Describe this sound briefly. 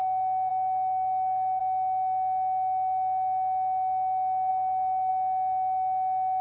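Videotape reference tone under a program title slate.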